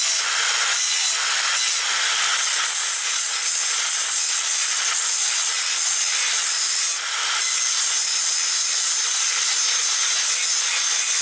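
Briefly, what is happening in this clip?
Corded angle grinder grinding lightly into spot welds on a steel car core support, a loud steady grinding hiss.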